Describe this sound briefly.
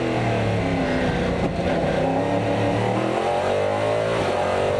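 An LMP3 prototype's Nissan V8 racing engine heard from inside the cockpit at racing speed. It climbs through the gears, its pitch rising and dropping back at each upshift.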